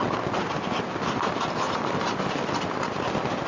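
Stiff birch bark strips rubbing and ticking under the fingers as tabs are bent and pressed down into their slots: faint irregular scraping with small clicks, and one sharper click about one and a half seconds in.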